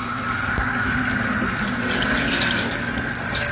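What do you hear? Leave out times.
Thin stream of ink-dyed water trickling from the bottom ball valve of an oil-water separator into a stainless steel tray: the water drained off from beneath the diesel, with the valve only partly opened.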